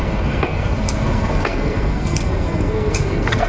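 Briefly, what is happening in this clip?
A large knife cutting a seabass on a wooden chopping block, the blade knocking sharply on the block a few times.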